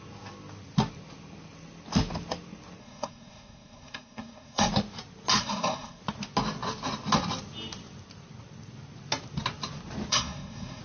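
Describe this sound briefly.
Metal case of a satellite dish receiver being handled and opened by hand: scattered clicks and knocks of the sheet-metal lid and its screws.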